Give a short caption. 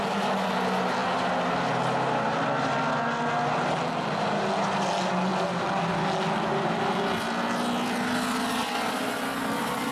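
A field of four-cylinder mini stock race cars running at racing speed around an oval track.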